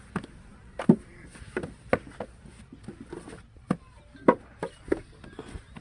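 Wet clay being slapped and packed by hand into a wooden brick mould and the mould knocked against the ground: about ten short, sharp thuds and slaps at uneven intervals, the loudest a little over half a second in.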